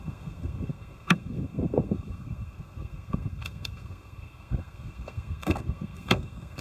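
Plastic fuel filler door on an SUV being swung shut and pressed closed: several sharp clicks and taps, the loudest a little past the middle of the clip, over a low rumble.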